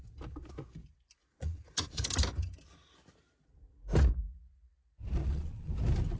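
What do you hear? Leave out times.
Fishing rods and gear being loaded into the back seat of a pickup truck cab.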